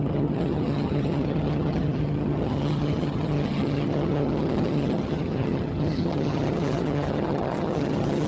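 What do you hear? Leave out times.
Strong wind blowing across the microphone on an open chairlift: a loud, steady low rush.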